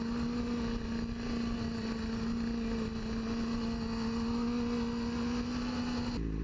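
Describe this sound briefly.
A 2002 Suzuki GSX-R600's inline-four engine running at a steady cruising speed, one held note that rises very slightly, under heavy wind rush on the bike-mounted camera.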